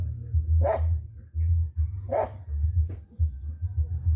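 A dog barking in short single barks, about one to one and a half seconds apart, three loud ones and a weaker fourth, over a low steady rumble.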